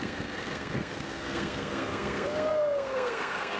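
Motor vehicle engine running with steady road and wind noise. About two and a half seconds in, a single tone rises and then slowly falls.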